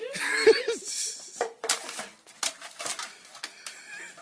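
A short vocal outburst, then a run of sharp, irregular clicks from a handheld lighter being struck.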